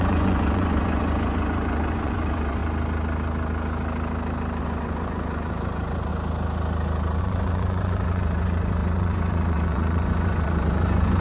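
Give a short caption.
John Deere 5093E tractor's four-cylinder diesel engine idling steadily, its hum swelling and fading in level.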